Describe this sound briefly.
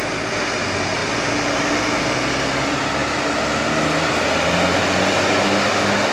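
Large diesel bus engines running in slow stop-and-go traffic on a hill climb.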